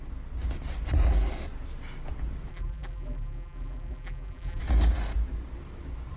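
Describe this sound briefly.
Needle and two-strand cotton thread pushed and drawn through 14-count cross-stitch fabric held taut in a hoop.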